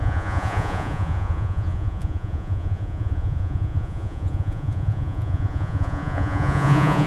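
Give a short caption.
Car engine and road noise heard from inside the cabin while driving.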